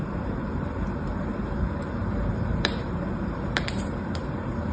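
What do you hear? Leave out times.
Small knife cutting and shaving a strip of soap: scattered crisp cuts and snaps over a steady low rumble of background noise.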